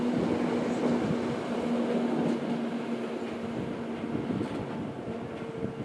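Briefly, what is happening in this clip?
Electric commuter trains running on the line: the rumble and clatter of a Toei 5300-series train fading as it pulls away.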